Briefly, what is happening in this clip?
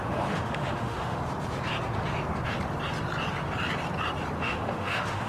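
Bully-breed dogs at rough play, panting hard.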